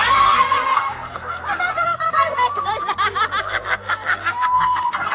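People laughing, with loud overlapping voices at the start, then a run of quick, repeated laughs.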